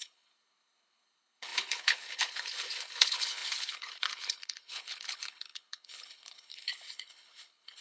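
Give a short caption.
Kitchen handling sounds: rustling and crinkling with sharp light clicks and knocks of dishes and utensils, in several short stretches broken by sudden dead silences.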